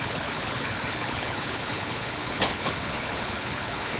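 Chicken and potato curry simmering in a wok over a gas burner: a steady low hum and hiss, with two short ticks a little past halfway.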